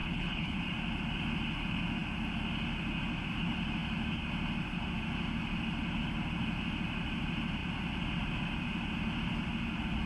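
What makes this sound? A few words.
train engine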